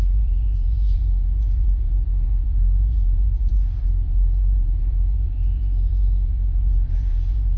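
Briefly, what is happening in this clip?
Steady low rumble of wind buffeting the microphone, with a few faint clicks and rustles of solar panel leads being handled.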